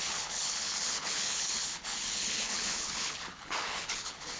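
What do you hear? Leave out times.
Cloth rubbing linseed oil varnish into a wooden knife handle in quick back-and-forth wiping strokes.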